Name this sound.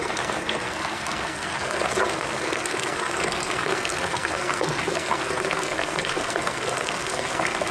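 running water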